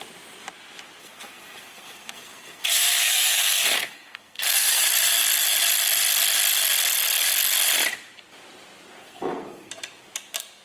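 Cordless electric ratchet running down the valve body bolts on an automatic transmission: a short run of about a second, then a longer one of about three and a half seconds. Light clicks and knocks of tools and bolts come before and after.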